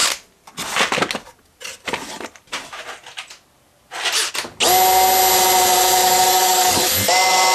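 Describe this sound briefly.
Cordless drill boring holes into plywood panels: a few short spurts.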